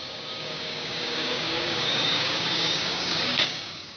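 Homemade Arduino quadcopter's motors and propellers whirring in flight, growing steadily louder over a few seconds, then falling away near the end after a short click.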